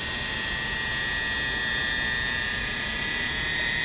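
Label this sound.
sewing machine motor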